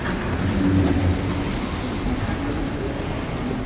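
Pigeon cooing in two low phrases over a steady background hiss, with faint scattered ticks.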